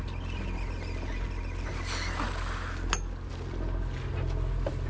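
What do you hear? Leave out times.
A party boat's engine running with a steady low hum.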